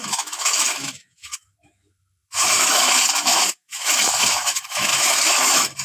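Sandy soil being scraped up by hand and heaped into the plastic bed of a toy dump truck, in three stretches of scraping, the last two the loudest.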